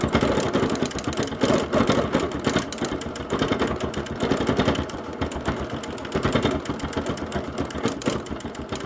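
Bernina Q20 sit-down longarm quilting machine running, stitching free-motion with its stitch regulator on: a rapid, continuous needle beat.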